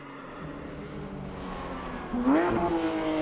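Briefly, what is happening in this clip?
Porsche 911 GT3 RS's naturally aspirated flat-six engine pulling hard. Its note climbs and drops back sharply several times as it shifts up through the gears.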